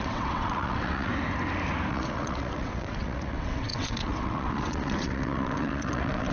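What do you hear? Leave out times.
Steady outdoor traffic noise with vehicles passing now and then, and a few small clicks.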